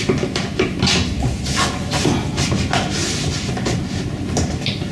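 Plastic drip bar being slid along its fixing screws on a uPVC door: faint plastic rubbing and scraping, with light clicks scattered through.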